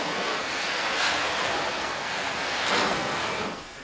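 Steady, loud rushing roar in field footage of the Mount Etna steam explosion. It swells twice and eases near the end, where a sharp click comes.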